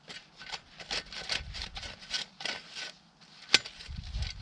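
Ice auger boring into lake ice: irregular crunching and scraping as the blades cut, with a low rumble building near the end.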